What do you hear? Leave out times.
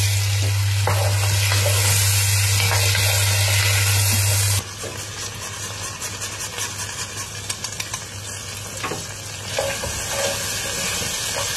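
A chef's knife chopping potatoes on a wooden board, irregular sharp cuts.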